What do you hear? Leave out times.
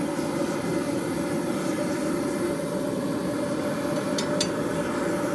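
Small copper-melting furnace running hot: a steady, low rushing noise.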